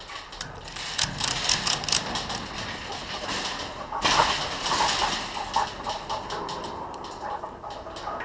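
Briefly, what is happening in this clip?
Clinks, rattles and knocks of a rope pulley, chain and snap hooks being handled against a steel livestock trailer gate.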